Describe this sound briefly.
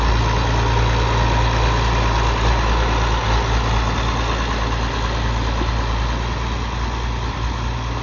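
Oliver 1850 tractor's diesel engine running steadily at low speed as the tractor drives slowly.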